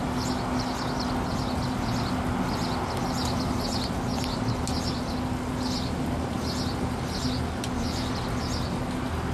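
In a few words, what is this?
bird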